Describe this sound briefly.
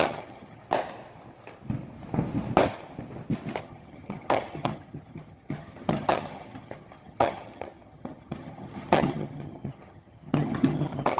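Fireworks show heard from a distance.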